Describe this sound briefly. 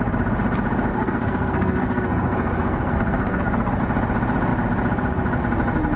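Hino Blue Ribbon City Hybrid diesel-hybrid city bus heard from inside the cabin while driving: a steady engine and road rumble.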